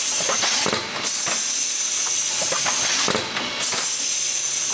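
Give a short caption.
An automatic tray-forming machine running: a steady hiss with short mechanical clicks and knocks from its moving parts.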